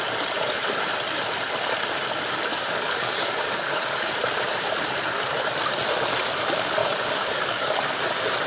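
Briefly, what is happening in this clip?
Water of a small rocky stream pouring down over stones in a little cascade, a steady rushing.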